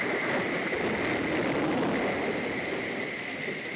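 Torrential rain pouring down: a loud, steady rushing downpour.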